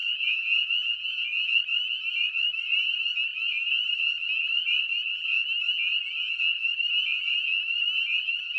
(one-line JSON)
{"title": "Roy H. Park Preserve. Finger Lakes Land Trust - Spring Peepers (Pseudacris crucifer)", "date": "2021-04-08 21:00:00", "description": "Spring Peepers (Pseudacris crucifer) recorded in wetland marsh.\nSennheiser MKH 8040 stereo pair on stands, 1.5 metre spread.", "latitude": "42.43", "longitude": "-76.32", "altitude": "433", "timezone": "America/New_York"}